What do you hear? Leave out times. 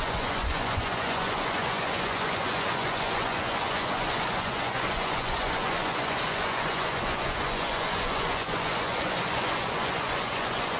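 Heavy tropical rain pouring steadily onto a wooden deck and thatched roof.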